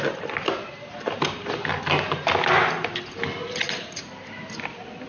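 Bangles on the wrists clinking and light handling clicks and rustles as hands knot silk thread wound around a strip for a tassel, with one sharper clack about two and a half seconds in.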